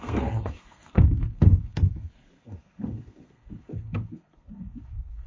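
Handling noise in a kayak: irregular low knocks and rustling from a rod, gear and clothing, with a sharp click about four seconds in.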